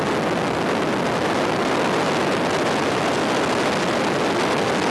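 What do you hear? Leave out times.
Helicopter in flight, heard from inside the cabin: a loud, steady rushing noise.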